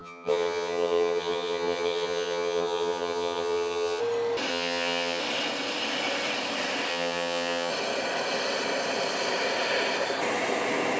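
Vacuum cleaner switched on about half a second in and running steadily with a steady whine. About four and a half seconds in the whine drops away and the hiss turns brighter, changing again near the end, as the nozzle is worked along the reed organ's empty reed cells to suck out dust.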